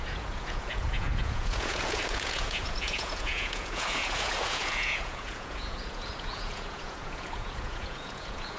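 A pigeon's wings clattering as it takes off: a dense run of quick flaps about one and a half seconds in, then a second burst about three and a half seconds in, over the steady low rush of a river.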